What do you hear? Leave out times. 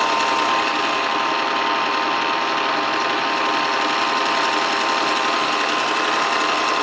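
8mm film projector running: a steady mechanical whirring with a constant high tone through it.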